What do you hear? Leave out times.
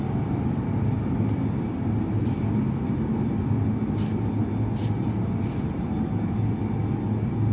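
A row of electric motors driving pumps, all running together.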